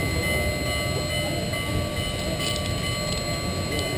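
Distant steam-hauled train approaching, led by Union Pacific 4-8-4 steam locomotive #844: a steady low rumble.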